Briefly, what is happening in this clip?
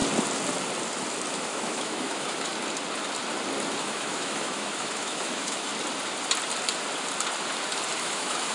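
Steady heavy rain of a thunderstorm falling on leaves and surfaces.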